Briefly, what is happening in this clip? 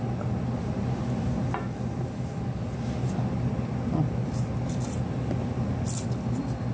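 Steady low mechanical hum.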